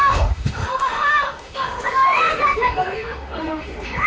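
Children's voices, chattering and calling out in high, rising and falling tones, with a short lull in the middle.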